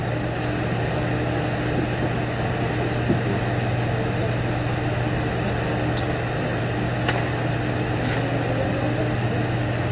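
Steady low room hum with a faint clicking sound about three seconds in and again about seven seconds in.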